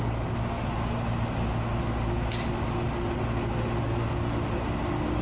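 Tobu Urban Park Line commuter train running between stations, heard from inside the car: steady running noise with a low motor hum. A single sharp click about two and a half seconds in.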